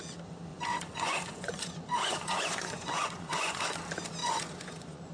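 Tamiya Frog electric RC buggy with a 19-turn Etronix motor setup taking off on loose dirt and leaves, giving a rapid run of short, rasping bursts of motor and spinning tyres that ends shortly before the close.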